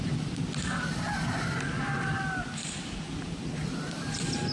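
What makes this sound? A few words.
rooster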